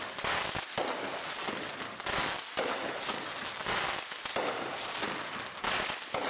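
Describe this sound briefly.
Consumer fireworks going off at close range: a loud, near-continuous run of sharp pops and bangs with dense crackling from the bursting stars.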